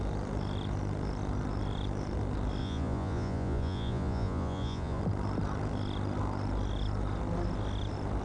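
An insect chirping faintly in short regular pulses, about once a second, over a low steady background hum, with two soft ticks about four and a half seconds in.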